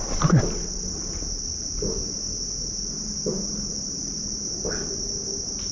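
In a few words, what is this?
insects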